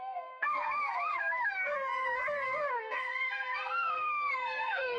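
Two vizslas howling together, long wavering howls that overlap and slide up and down in pitch, starting about half a second in. Under the howls runs a steady, unbroken pitched tone.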